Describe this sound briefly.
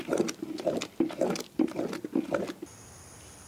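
Thick jackfruit pulp being stirred with a wooden paddle in a large metal pot, with irregular wet squelching and slapping and sharp knocks of the paddle.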